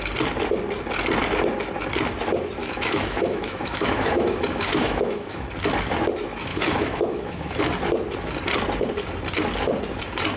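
A push-handle spin mop is pumped fast in its bucket's spinner basket, giving a rapid run of plastic clacks from the handle mechanism, a few a second, as the wet mop head spins at speed and its water is wrung out.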